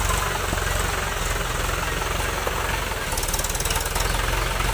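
Mahindra 575 DI tractor's four-cylinder diesel engine running steadily, its firing a fast, even beat.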